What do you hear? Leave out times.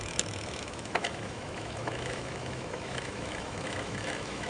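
Giant FastRoad Advanced 1 bicycle riding along a paved path, picked up by a handlebar-mounted camera: steady wind and tyre noise with a few sharp clicks and knocks scattered through it.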